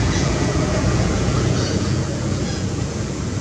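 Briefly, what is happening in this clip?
Steady low rumbling background noise outdoors.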